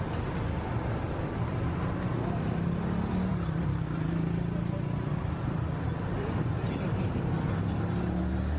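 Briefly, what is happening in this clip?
Street traffic: motor vehicles running past, a loud, steady low rumble.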